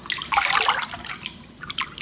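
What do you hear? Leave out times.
A hand swishing and splashing through bathwater in a tub, with drips and small splashes.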